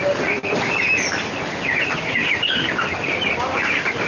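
A flock of young broiler chickens cheeping: many short, high chirps overlapping in an irregular chorus.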